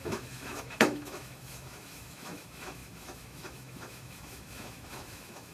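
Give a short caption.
Handling noises on a grooming table: light rubbing and scattered small knocks and clicks.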